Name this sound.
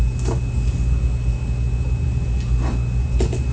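keyboard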